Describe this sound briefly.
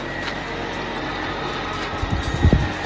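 Steady hum of the travel trailer's electric slide-out motor running.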